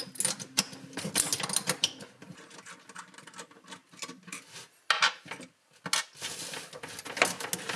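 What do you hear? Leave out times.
Metal compression fittings of a 3/8-inch retrofit tee on a sink's cold-water shutoff valve clicking, clinking and scraping as they are handled, threaded together and tightened with wrenches. The clicks are irregular and come in denser spells.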